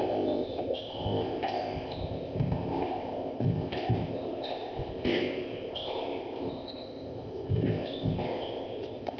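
Squash ball being struck by racquets and slapping off the court walls during a rally: several sharp knocks at uneven intervals, with the hollow echo of the enclosed court.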